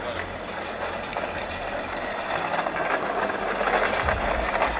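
Casters of a wheeled medical equipment stand rattling as it is rolled over rough ground: a fast, dense clatter with a thin high whine, growing louder about three and a half seconds in.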